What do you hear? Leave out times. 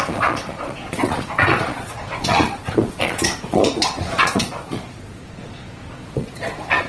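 Two dogs play-fighting, a black puppy and a larger red dog, making dog play noises.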